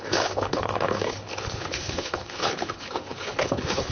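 A trading card collection box's packaging being handled and opened, crinkling and rustling with many irregular crackles and clicks.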